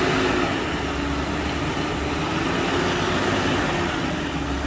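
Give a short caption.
Toyota Hilux's 2.4-litre four-cylinder turbo-diesel engine pulling under load as the pickup crawls up a muddy clay slope, with a steady engine note.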